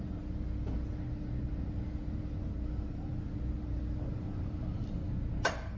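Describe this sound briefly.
A steady low machine hum runs throughout.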